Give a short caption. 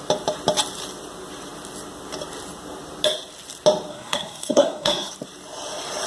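Metal fork clinking and scraping against a stainless steel mixing bowl while mixing stiff pastry dough.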